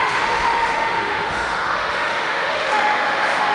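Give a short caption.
Babble of many young girls' voices talking and calling out at once, overlapping so that no single voice stands out.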